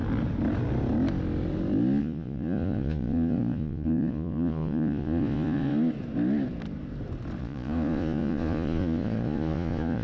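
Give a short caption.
Dirt bike engine revving up and down again and again.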